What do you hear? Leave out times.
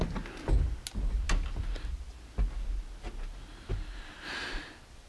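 Irregular clicks and knocks, some sharp, over a low rumble.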